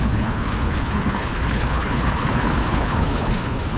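Steady city street traffic noise, an even wash of passing vehicles with a low rumble.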